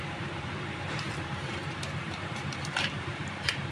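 Loose coil damper springs on a worn car clutch disc giving a couple of light metallic clicks about three seconds in as they are pushed by hand, over a steady low rumble. The springs have worked loose in their windows, a sign that the clutch plate should be replaced.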